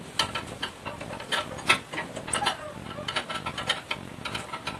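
Ratchet socket wrench clicking in irregular runs as the nuts holding an LPG carburetor onto a Honda GX160 water-pump engine are tightened.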